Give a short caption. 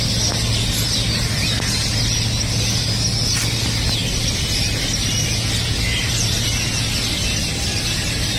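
Dawn chorus: many small birds chirping and twittering continuously, their calls overlapping into a dense high-pitched chatter. A steady low hum runs underneath, with an occasional faint click.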